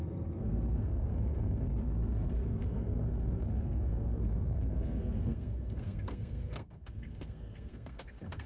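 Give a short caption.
Car running along the road, heard from inside the cabin: a steady low rumble of engine and tyre noise.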